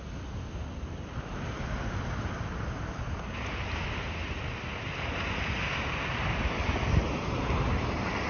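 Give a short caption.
Ocean surf breaking and washing up the sand, with wind buffeting the microphone.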